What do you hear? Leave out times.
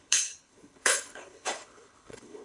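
Close-up eating sounds from fufu and sticky ogbono soup eaten by hand: a few sharp, wet mouth smacks and softer chewing sounds, spread out with quiet between them.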